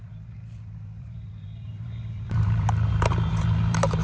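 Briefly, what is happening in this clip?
A metal spoon scraping and knocking green chutney out of a steel mixer-grinder jar.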